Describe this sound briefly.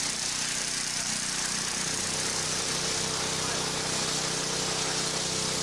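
A small engine-driven pump running steadily under the loud hiss of a high-pressure water hose spraying.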